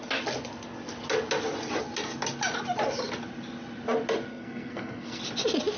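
Irregular sharp taps and clinks of a thin metal rod knocked against a hard floor and walls by a blindfolded person feeling their way, with a louder single knock near the end.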